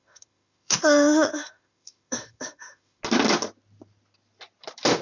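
A person's voice: short stretches of speech that are hard to make out, with a few short clicks and knocks between them.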